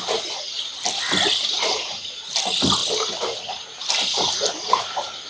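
Water lapping and splashing irregularly against a boat.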